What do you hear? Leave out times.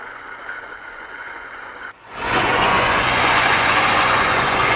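Steady road and wind noise of a Jeep moving slowly while towing a toy four-wheeler on a strap.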